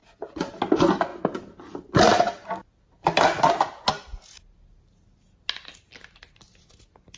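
A Hello Kitty-shaped metal tin being handled and opened: scraping, rattling clatter with a sharp loud knock about two seconds in and a second burst just after. Then light scattered clicks and taps as a glass nail polish bottle is taken out of it and handled.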